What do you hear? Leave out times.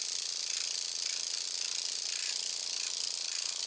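Derminator 2 electric microneedling pen running on its fast needle speed, giving a high mechanical buzz and chatter as it is worked over the skin of the arm.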